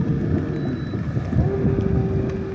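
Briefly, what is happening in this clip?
Wind on the microphone and water noise aboard a small fishing boat, with a faint steady hum from a motor.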